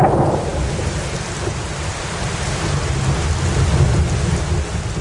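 Thunderstorm: a thunderclap right at the start that rolls on into a long low rumble, over steady rain.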